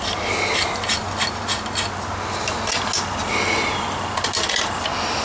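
Folding shovel being unfolded by hand: scattered light metal clicks and scrapes from the blade and hinge, with two sharp clicks a little past halfway and a few more near the end.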